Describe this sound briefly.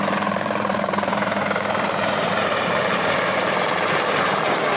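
Turbine-powered Helicycle kit helicopter hovering low and passing close, with a steady rotor chop and a thin, high turbine whine.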